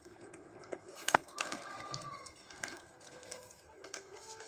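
Flat plastic craft wire strips being handled and knotted by hand: soft rustling and light clicks of plastic against plastic, with one sharp click about a second in.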